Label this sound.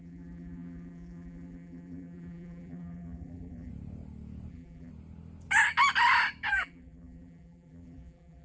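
rooster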